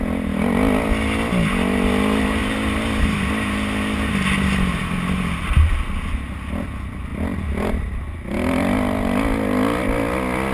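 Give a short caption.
Kawasaki KX250F's single-cylinder four-stroke engine revving up and down as the motocross bike is ridden around the track, the pitch climbing through the gears and dropping off between pulls.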